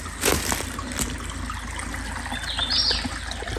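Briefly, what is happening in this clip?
A small brook trickling steadily.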